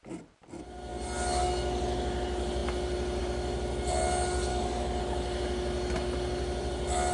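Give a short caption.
A few quick scraping strokes of a microplane rasp on the corner of a wooden table leg.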